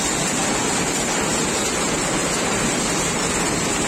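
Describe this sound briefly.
Rapier weaving loom running at speed: a loud, steady, dense mechanical clatter with no separate beats.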